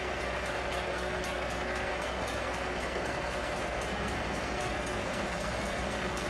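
Safetran mechanical crossing bells ringing with rapid, evenly spaced strikes while a freight train's boxcars roll across the grade crossing, the cars rumbling over the rails.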